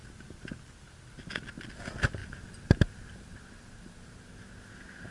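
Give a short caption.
Cabin noise of a moving car on a wet road: steady tyre and engine noise with scattered small clicks and rattles.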